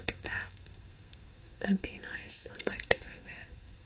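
Soft, close-miked whispering in two short phrases, with a few sharp clicks among them.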